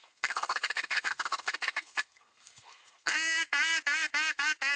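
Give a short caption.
Duck quacks in repeated series.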